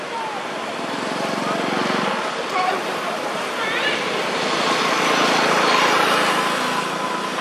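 Outdoor background noise with indistinct voices and a passing engine, a vehicle or aircraft, that swells to its loudest about five and a half seconds in and then fades. A few short chirps sound around the middle.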